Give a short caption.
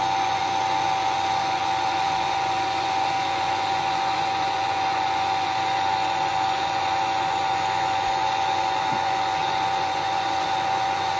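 CNC milling machine running a carbide end mill at 500 RPM through a cast iron square casting on a rough cut, a steady whine with machining noise.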